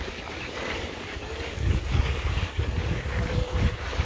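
Wind buffeting the microphone and tyre rumble over a dirt trail from a moving e-bike, louder from about two seconds in, over the faint steady whine of its Tongsheng TSDZ2 mid-drive motor.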